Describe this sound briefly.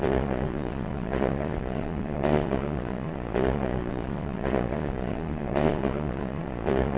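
JR West 225 series electric train running over a bridge, its wheels clattering across the rail joints.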